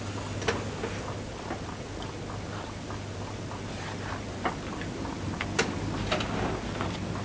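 A clock ticking faintly over a steady low hum, with a few sharper clicks about four and a half to six and a half seconds in.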